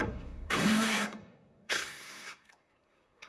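Cordless power tool running in two short spurts, about half a second in and again a second later, spinning a 13 mm nut off the sway bar bushing bracket bolt while a wrench holds the bolt head. A few metal clicks come before the first spurt.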